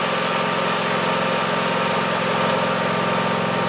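Craftsman GT5000 lawn tractor engine running steadily, its sound unchanged as the controls are worked, with the mower blade not engaged.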